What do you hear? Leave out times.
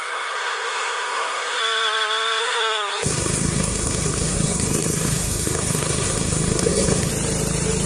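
Wood-Mizer LT10 bandsaw mill running through a maple log.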